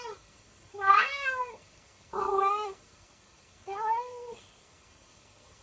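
A senior calico cat meowing loudly four times, each meow long and drawn out, with short pauses between.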